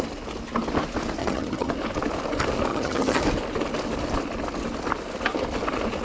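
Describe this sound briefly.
Mountain bike riding downhill over a rough, rocky, dusty trail: a continuous rattle and crunch of tyres on loose stone, with frequent knocks from the bike.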